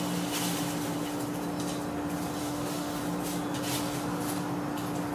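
Steady hum of a kitchen exhaust fan, with faint light rustles as tortilla strips are dropped by hand into a bowl of soup.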